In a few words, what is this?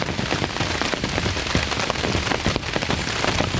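rain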